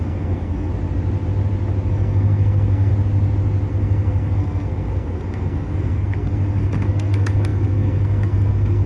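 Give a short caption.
Steady electric hum of the miniature boiler model's small motors running, the forced-draught blower and gear pump, at an even level.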